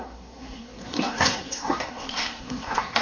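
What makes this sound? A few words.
water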